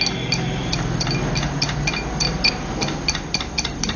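Steel pipe tapped repeatedly down the pinion shaft onto the tail (pinion) bearing of a Tata Ace differential to seat it: light, ringing metal-on-metal clinks, about four a second.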